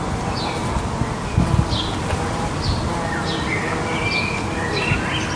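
Garden ambience: small birds calling with short high chirps about once a second, and a brief warbling phrase in the second half, over a low steady background rumble.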